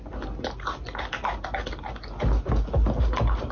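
A person chewing a mouthful of raw onion: irregular, crunchy chewing, with a few low thumps about two and a half seconds in.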